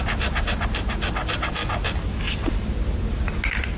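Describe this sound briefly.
Close-up paper-craft sounds of sticker journaling.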